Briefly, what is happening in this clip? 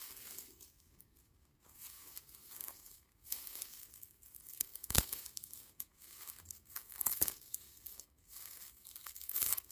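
Dry straw stalks rustling, crackling and snapping as a hand gathers, bends and twists them into a bunch.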